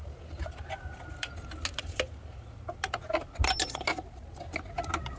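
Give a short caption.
Grey PVC drain pipe and fittings being handled and pushed together under a washbasin: light plastic clicks and knocks.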